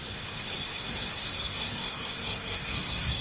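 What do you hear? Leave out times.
Insect trilling.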